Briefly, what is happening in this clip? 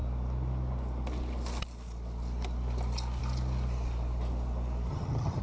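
Off-road truck engine running steadily at low revs while crawling up a rocky trail, with rocks and gravel crunching and clicking under the tyres.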